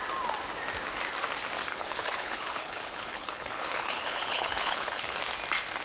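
Leaves and branches rustling and crackling as black-handed spider monkeys clamber through a mango tree, with many small snaps of twigs and a few faint high drawn-out calls.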